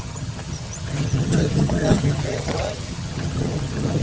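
Wind rumbling on the microphone, loudest in the middle, with a few short high bird chirps in the first second and a brief wavering pitched call or distant voice around the middle.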